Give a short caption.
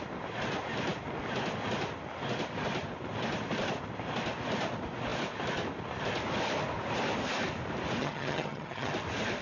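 Train horn sounding two long blasts.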